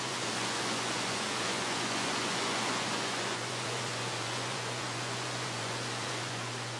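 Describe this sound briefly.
Steady rushing, churning water from an outdoor hot tub, with a steady low hum underneath.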